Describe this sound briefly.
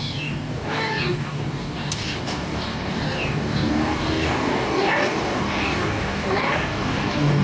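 Young kittens mewing: many short, high, thin mews in quick runs, over a steady low hum.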